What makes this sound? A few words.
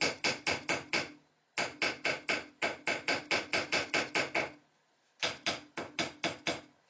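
hammer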